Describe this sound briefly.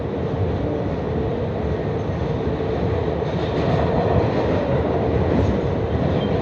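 New York City subway train running along the track: a steady, unbroken noise of wheels on the rails.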